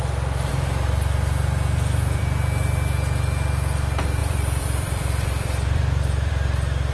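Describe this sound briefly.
Mini Cooper Convertible idling with its aftermarket sports exhaust, a steady low drone, while its electric soft top closes.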